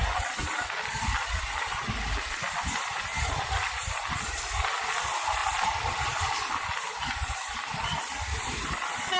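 Indian Railways train running with a rough, uneven rumble. Near the end comes a loud, steady-pitched horn blast from the WAP-4 electric locomotive, lasting about two seconds.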